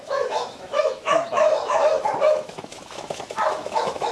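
Rottweiler puppy yapping: quick runs of short, high-pitched yips, with a brief lull about three seconds in.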